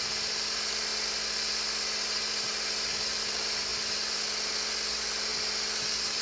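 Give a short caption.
Hand immersion blender with a whisk attachment running steadily at constant speed, whisking a thin oil-and-water lotion mixture in a stainless steel bowl to emulsify it. The motor gives an even electric whine.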